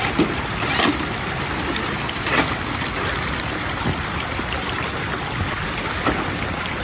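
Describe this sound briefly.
Traxxas TRX-6 six-wheel RC crawler wading through a shallow rocky stream: steady running and splashing water, with a few sharp clicks or knocks.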